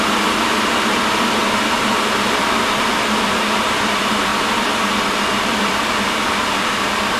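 The centrally mounted blower-style fan of an AMD Radeon HD 6990 dual-GPU graphics card runs at high speed as a steady rush of air. It eases down slightly as the fan speed drops from about 92% to 82% once manual fan control is switched off.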